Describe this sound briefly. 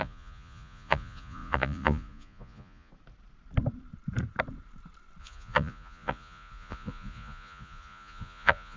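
Underwater sound picked up through a camera housing while a spearfisher swims over a reef: a low rumble of moving water that swells and fades, broken by about a dozen irregular sharp clicks and knocks, over a faint steady high hum.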